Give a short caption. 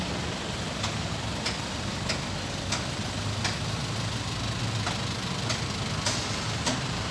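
Busy road traffic close by: cars, vans and motorcycles passing with engines running and tyres on the road, a steady rumble.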